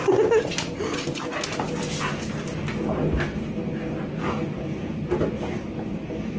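Dogs play-wrestling: a dog gives a short whimpering cry right at the start, followed by quieter scuffling, clicks and faint grumbles and panting.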